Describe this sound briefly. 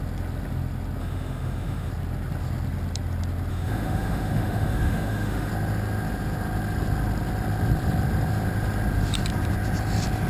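Outboard motor of an inflatable support boat running steadily under way, its note shifting a couple of times as the throttle changes, with water and wind noise beneath.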